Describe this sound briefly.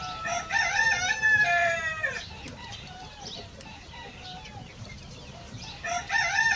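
Roosters crowing: three long crows, with quieter gaps between them.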